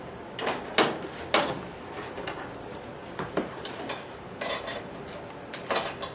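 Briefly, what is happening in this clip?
Metal TV-mount bracket, bolts and washers being fitted by hand to the back of a plasma TV: irregular clinks, clicks and taps of metal hardware against the set's plastic back.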